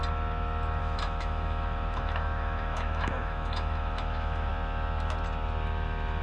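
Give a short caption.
Diesel pickup's Duramax engine idling with a steady hum, with scattered light ticks and clicks over it.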